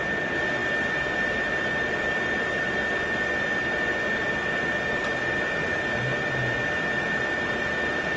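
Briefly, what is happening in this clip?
Creality LD-006 resin 3D printer running mid-print.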